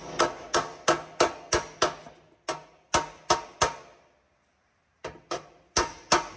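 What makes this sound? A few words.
hammer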